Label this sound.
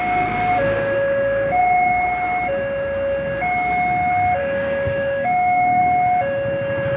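level crossing alarm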